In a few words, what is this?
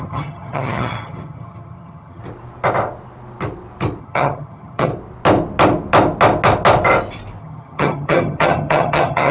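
hammer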